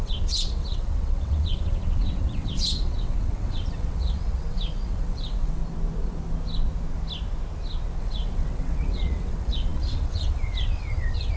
The birdtable, Katesgrove, Reading, UK - Planes, birds, traffic and wind chimes
This recording was made by strapping my EDIROL R-09 onto the underside of a bird table with a cable tie. From there is picks up on the ceramic wind chimes that hang near the back door, the birdsong of the birds that hang out in a nearby Walnut tree and the surrounding hedges, the huge noise of planes passing on the flight path to Heathrow, some noises from vehicles on the nearby roads, a blackbird, and a general rumble of traffic. A couple of wood pigeons also sound in the recording, and there is a tapping sound, produced by the birds fetching seed off the table with their beaks.
18 April 2014, ~17:00